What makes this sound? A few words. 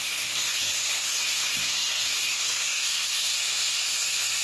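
angle grinder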